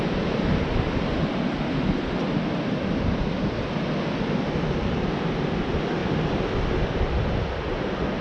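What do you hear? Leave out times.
Steady wind rushing over the microphone, mixed with the wash of surf breaking on the beach below.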